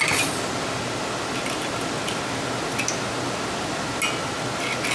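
A few faint, scattered clicks of needle-nose pliers working the metal contact springs in a plastic earmuff battery compartment, bending them out longer so they press harder on the batteries, where the fault is suspected.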